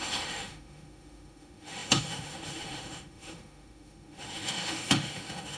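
Table saw blade being turned slowly by hand against a dial indicator's probe to check its runout: three spells of rubbing and scraping, with a sharp click about two seconds in and another about five seconds in.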